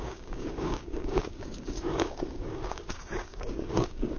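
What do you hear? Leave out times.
Close-miked crunching and chewing of refrozen ice chunks coated in matcha powder.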